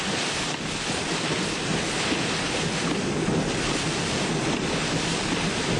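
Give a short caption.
Severe thunderstorm winds, estimated at around 80 mph, with wind-driven rain lashing a moving car, heard from inside: a steady, dense rushing noise with no letup.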